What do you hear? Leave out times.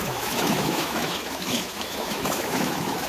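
Water flowing and splashing steadily as a continuous rushing hiss.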